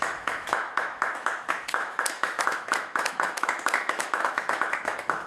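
A small audience applauding, the individual claps clearly separate, starting all at once and fading out near the end.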